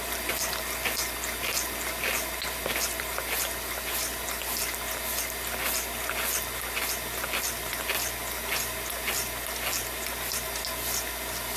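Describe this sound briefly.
Cat grooming, licking its front paw and the bedding under it.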